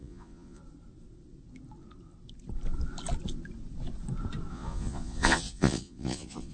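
Low water and air noise, then from about two and a half seconds in splashing water with irregular clattering knocks and clicks, a couple of them sharp near the end.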